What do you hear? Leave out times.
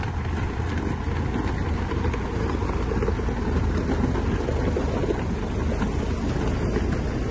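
Heavy diesel construction machinery running steadily, a continuous low engine sound with no clear changes.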